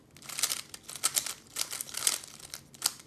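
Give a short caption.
Plastic 3x3 speed cube being turned fast by hand: rapid bursts of clicking layer turns, broken by short pauses between the bursts.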